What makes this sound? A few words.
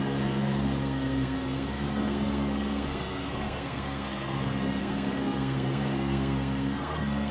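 vacuum cleaner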